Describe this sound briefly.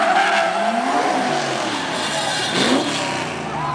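Car engines revving up and down with tires squealing through burnouts and drifts. The sound cuts abruptly from one car to another a few times.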